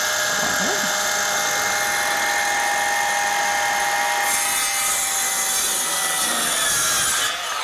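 Cordless circular saw running at full speed as it cuts across a vinyl flooring plank, a steady high motor whine over the blade's cutting noise. Near the end the saw is released and the motor winds down.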